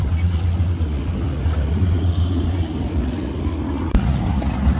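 Four outboard motors on a center-console powerboat running at low, no-wake speed, a deep steady rumble. A brief dropout with a sharp click comes a little over three and a half seconds in.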